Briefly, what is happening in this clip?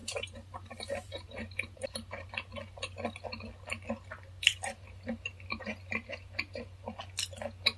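Close-miked chewing of raw fish sashimi.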